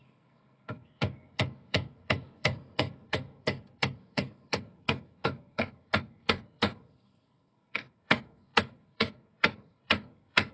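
Light hammer taps on the end of a scythe nib iron's tang, peening it over into a head on top of the wooden nib (clinching over), at a steady rate of about three a second. The tapping stops for about a second near the seven-second mark, then starts again.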